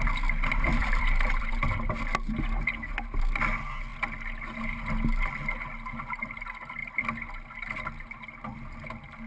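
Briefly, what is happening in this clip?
Water rushing and slapping along the hull of a Solo sailing dinghy under sail, heard from a camera mounted in the boat.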